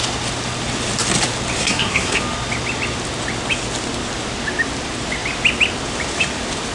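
Ducklings peeping faintly: a scattering of short, high peeps, some in quick runs of two or three, from about a second in until past the middle. There is a faint tap just before the first peeps.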